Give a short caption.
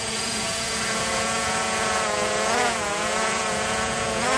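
Hubsan H501S quadcopter's brushless motors and propellers buzzing in flight, the pitch swooping up and down as the throttle changes.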